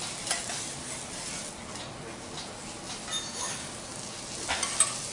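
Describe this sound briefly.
Vegetables sizzling on a hot steel teppanyaki griddle, a steady hiss. Scattered sharp metallic clicks of a spoon, small steel pot and spatulas against the griddle.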